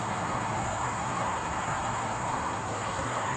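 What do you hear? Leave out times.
Steady outdoor ambience: a continuous high-pitched insect chorus over an even background hiss.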